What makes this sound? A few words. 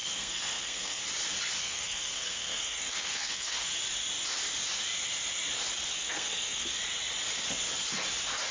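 aerosol spray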